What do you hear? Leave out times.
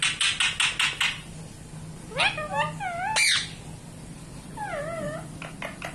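Rose-ringed parakeets (Indian ringnecks) calling in several bursts. Warbling, wavering calls alternate with rapid runs of short, harsh screeches.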